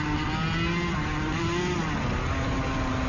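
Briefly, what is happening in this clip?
Racing kart engine running hard.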